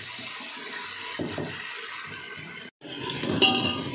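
Masala frying in an aluminium pressure cooker as a steel ladle stirs it, with a steady hiss. The sound cuts out for a moment about three seconds in, then comes back louder with a short ringing clink of the ladle against the pot.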